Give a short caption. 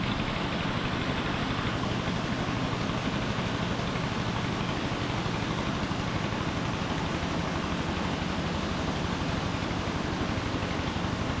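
The tipping trailer's small donkey engine running steadily to drive its hydraulic tipping ram, with grain pouring from the tailgate chute into the intake hopper.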